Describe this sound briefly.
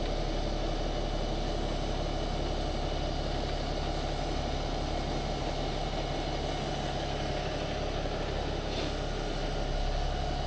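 Heavy diesel truck engine running steadily with a deep, constant hum while a stuck dump truck is winched out of the mud.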